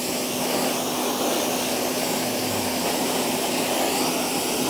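Water spray jet hissing steadily against a dirt bike's engine cases and frame. It cuts in suddenly at the start, with a steady low hum underneath.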